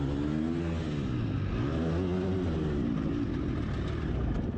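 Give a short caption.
Husqvarna FC250 dirt bike's 250 cc single-cylinder four-stroke engine, heard from onboard, revving up and down hard with the throttle and gear changes as it laps the track.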